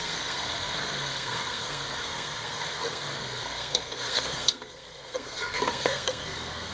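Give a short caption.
Chopped onions sizzling steadily in hot oil in a metal pot, with a slotted metal spatula stirring and now and then scraping against the pot. The onions are being fried to a light pink, the first browning stage of the onion base.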